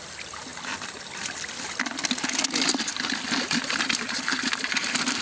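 Freshly caught fish flapping in a plastic bucket of water and crabs: a rapid rattling buzz against the bucket from about two seconds in.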